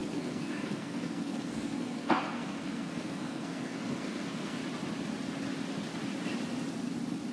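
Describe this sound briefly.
Automatic tunnel car wash running: a steady hiss of spraying water over a constant machinery hum.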